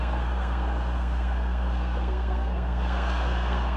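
Steady low hum under an even background noise, with no distinct knocks or voices.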